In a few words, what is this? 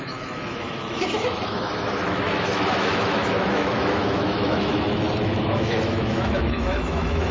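spaceship engine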